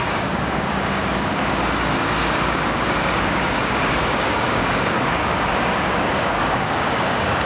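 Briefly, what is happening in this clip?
Steady road traffic passing by: cars, vans and diesel lorries going round a roundabout, with tyre noise and engines pulling through.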